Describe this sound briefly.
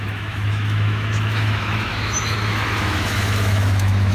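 A car driving toward the microphone along the street.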